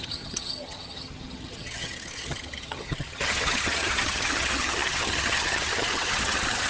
Rue de la Grenette, Chambéry, France - Fontaine
Le tour de la fontaine de la place de la Grenette arrivée avec mon vélo à grelots.